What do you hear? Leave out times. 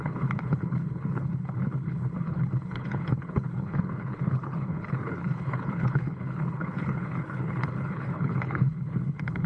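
Mountain bike climbing over paved and stone street surfaces, heard through an action camera: a steady muffled rumble of wind and tyre noise with frequent small rattles and knocks.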